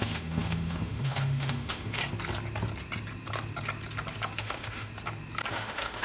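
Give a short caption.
Eggs being beaten by hand with a whisk in a stainless steel bowl.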